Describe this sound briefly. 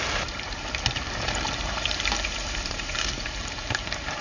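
Battered perilla-leaf chicken pieces deep-frying in hot oil in a cast-iron cauldron (gamasot): a steady crackling sizzle.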